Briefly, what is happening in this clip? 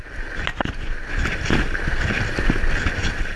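Fatbike riding on a packed snow trail.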